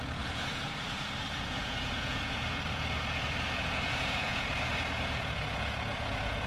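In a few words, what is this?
tank engine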